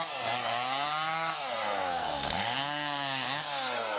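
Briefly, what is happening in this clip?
Stihl MS 382 two-stroke chainsaw cutting through a felled log at high revs.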